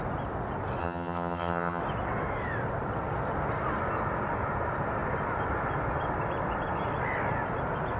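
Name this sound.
goose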